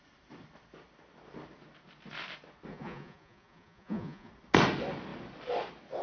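Consumer fireworks going off around a neighbourhood: scattered pops and bangs. About four and a half seconds in comes one sharp, loud bang that trails off, then three quicker pops.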